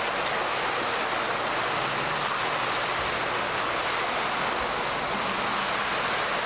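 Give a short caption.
Swimmer splashing down an indoor pool.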